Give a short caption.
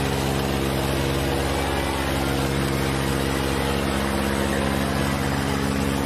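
Tractor diesel engines running hard under full load, pulling against each other in a tug-of-war.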